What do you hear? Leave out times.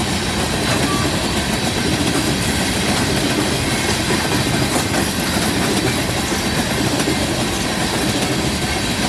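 Empty coal hopper cars of a freight train rolling past, a steady rumble of steel wheels on the rails.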